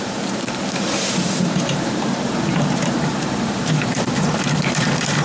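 Small screwdriver driving a screw into the back panel of a SpeakerCraft MZC-66 amplifier: faint, irregular ticks and scrapes of the tool in the screw head, coming more often in the second half.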